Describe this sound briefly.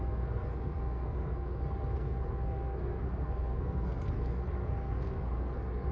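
Scania N94UD double-decker bus driving.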